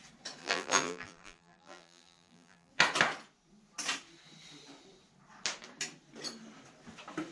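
Scattered clicks and knocks of hands and tools working at a child's bicycle rear hub held in a vise, the loudest knock about three seconds in.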